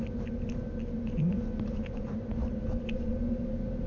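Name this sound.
hum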